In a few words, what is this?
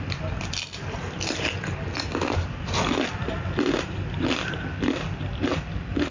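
chewing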